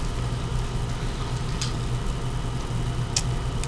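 A steady low hum runs under a few short, faint scratches of a pen writing on paper, the clearest a little before two seconds in and twice near the end.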